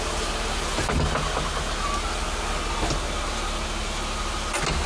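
Power soft top of a 2005 BMW 325ci convertible closing, its motor humming steadily, with a loud clunk a little under a second in and another about four and a half seconds in.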